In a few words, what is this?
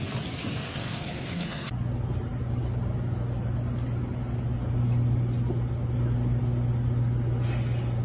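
water tap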